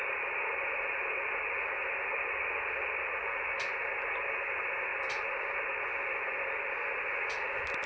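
Steady hiss of band noise from an Icom HF transceiver receiving in upper-sideband mode on an open channel with no voice, the hiss cut off above the sideband filter's width. There is one faint tick about two seconds in.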